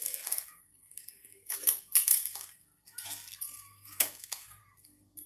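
Tech Deck fingerboard clacking and scraping against a small plastic obstacle and a play mat, in a series of short, irregular bursts as it is pushed and flicked.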